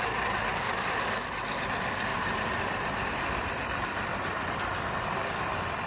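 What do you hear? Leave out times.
Regner Henry, a geared gas-fired 16mm-scale live-steam locomotive, running with a short train: a steady hiss of steam.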